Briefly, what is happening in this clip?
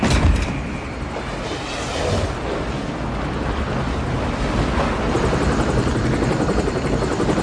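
Helicopter rotor chopping over the rushing wind and rumble of a speeding train.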